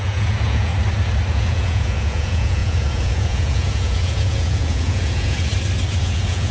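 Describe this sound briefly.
Amtrak passenger train passing.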